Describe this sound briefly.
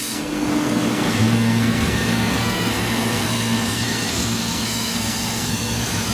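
Tormach CNC mill cutting aluminium: a steady hiss of compressed air blowing from a brass nozzle onto the cutter.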